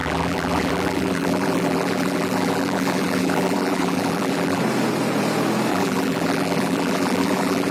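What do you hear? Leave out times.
Soviet T-55 tank's V-55 V-12 diesel engine running steadily as the tank drives on its tracks over dirt.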